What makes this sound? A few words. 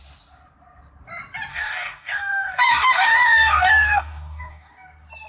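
rooster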